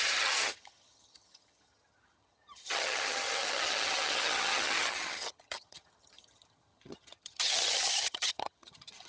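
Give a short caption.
Water spraying from a hose nozzle into a plastic basin of wet black-sand concentrates in three bursts.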